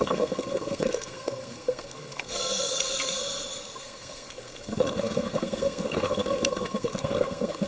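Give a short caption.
Scuba diver breathing through a regulator, recorded underwater: three long bubbling exhalations separated by two short hissing inhalations.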